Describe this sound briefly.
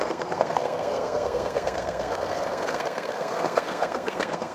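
Skateboard wheels rolling over stone paving slabs, a steady rumbling hiss with small clicks.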